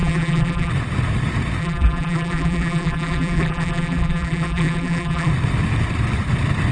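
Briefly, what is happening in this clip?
Honda Forza 125 single-cylinder scooter cruising at a steady speed: a continuous rumble of engine and road noise, heavily mixed with wind buffeting on the camera microphone.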